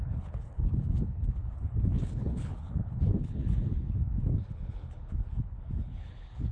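Footsteps crunching across dry, dormant grass at a steady walking pace, with wind buffeting the microphone underneath.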